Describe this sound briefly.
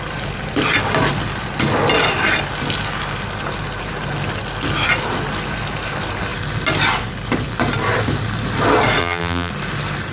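A plastic spatula stirring and pressing thick semolina upma in a non-stick frying pan.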